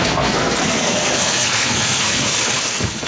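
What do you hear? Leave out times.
Crash aftermath.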